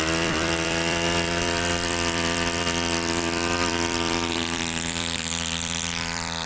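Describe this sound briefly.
Radio-controlled biplane's O.S. FS-40 four-stroke model engine, converted to run on gasoline, running at a steady high throttle.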